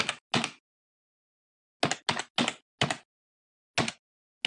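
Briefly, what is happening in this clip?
Computer keyboard keystrokes: about a dozen single key presses at an uneven pace, in short runs with pauses between them, each a sharp click.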